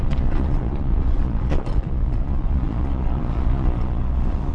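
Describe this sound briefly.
Steady wind rush and road noise from riding a bicycle through city streets.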